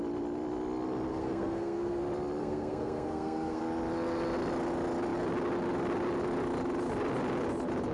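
Honda dirt bike engine running at a steady, moderate speed while riding, its pitch creeping up slightly and then holding. Over the second half a rougher rushing noise grows over it, with a few knocks near the end.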